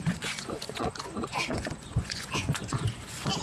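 Handling noise from a phone camera being grabbed and moved by hand: faint, irregular clicks, knocks and rubbing.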